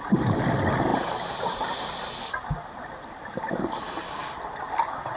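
Underwater sound heard through an action camera's waterproof housing during a scuba dive: a steady muffled rushing of water with scattered gurgles and low knocks. A soundtrack starts near the end.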